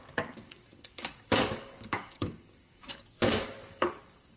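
Plastic water bottle flipped and thudding down on a stone countertop, missing the landing and tipping over. Two loud thuds, about a second and a half and three and a half seconds in, each followed by a lighter knock or two as it bounces.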